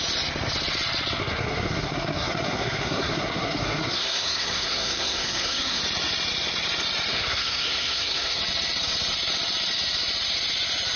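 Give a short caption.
Homemade engine-driven circular sawmill running as its large blade rips a log lengthwise into boards.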